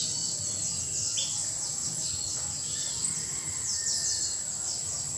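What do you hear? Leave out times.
Many birds chirping, short calls coming one after another, over a steady high-pitched drone of insects.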